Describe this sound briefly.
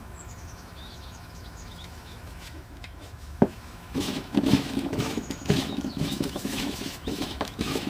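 Raw cauliflower florets tossed with tongs on a metal baking tray.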